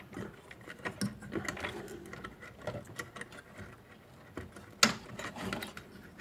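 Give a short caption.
Small irregular plastic clicks and knocks from working the push-pin fasteners of an Intel boxed CPU cooler by hand.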